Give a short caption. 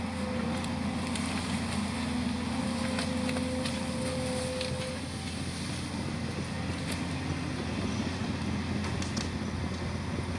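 Volvo 210 excavator's diesel engine running steadily under working load while it stacks brush, with a few sharp cracks of branches snapping and splintering.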